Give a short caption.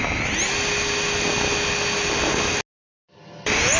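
Onboard sound of a 50 mm electric ducted fan on a small RC foam jet in flight.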